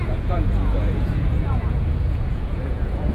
Jinan Rd., Taipei City - Sit still
Walking through the site in protest, People and students occupied the Legislative Yuan
Binaural recordings